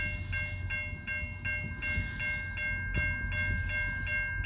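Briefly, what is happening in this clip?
Railway level-crossing warning bell ringing steadily with fast, even strikes while the gates are down, over a low rumble.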